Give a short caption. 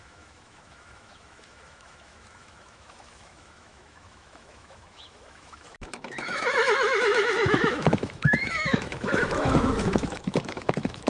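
A run of separate animal recordings: wild boar piglets grunting and squealing in short repeated calls.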